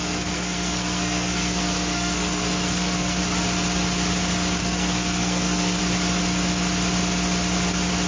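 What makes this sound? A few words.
tape hiss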